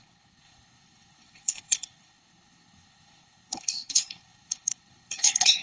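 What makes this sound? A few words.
chainsaw parts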